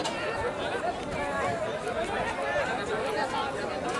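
A crowd chattering: many voices talking at once, with no single speaker standing out.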